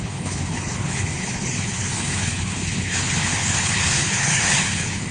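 An engine running steadily with an even low hum under a broad hiss, and the hiss swells for a second or so about halfway through.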